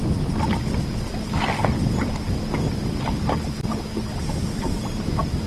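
Wind rumbling on the microphone and water lapping against a small aluminium fishing boat, with a splash of a landing net in the water near the start and a few short knocks and splashes after it.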